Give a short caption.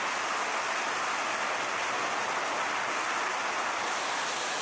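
Jet engines of F/A-18 fighters running on a carrier flight deck: a steady rushing noise with high whining tones that slide up and down.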